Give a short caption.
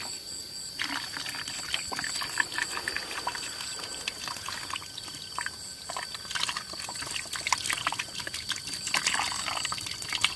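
Muddy water pouring and trickling from a plastic bottle into a plastic bucket, faint and in several uneven spells. Under it runs a steady high whine with short repeated chirps.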